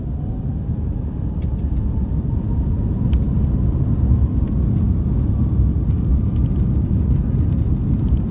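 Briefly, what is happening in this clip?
Airbus A330-300 twin jet engines spooling up to takeoff thrust, heard inside the cabin.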